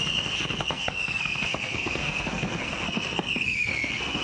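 Fireworks on a burning pyrotechnic figure: a loud, steady high whistle that dips briefly in pitch near the end, over a dense crackling hiss.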